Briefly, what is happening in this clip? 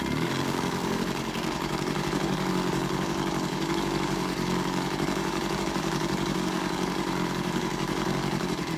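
1950s Gale Buccaneer 5 hp two-stroke outboard motor on freshly adjusted needle settings.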